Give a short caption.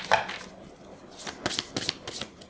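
Divination cards being shuffled and handled on a table: a string of irregular light snaps and taps.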